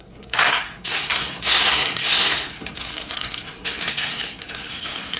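Loose plastic LEGO bricks clattering and rattling against one another on a tray as they are handled and gathered by hand. The loudest burst of clatter comes about one to two seconds in, followed by softer clicking.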